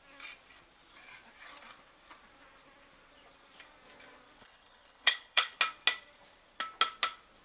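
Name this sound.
trowel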